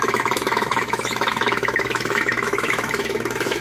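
Aquarium air pump that feeds the whole fish room's air stones, running with a steady buzzing strange noise.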